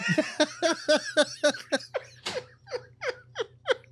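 Men laughing hard: a dense burst of laughter, then a run of short falling 'ha' pulses, about three a second.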